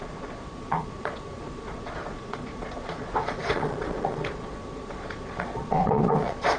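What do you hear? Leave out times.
Padded paper mailer being slit open with a pocket knife and unpacked.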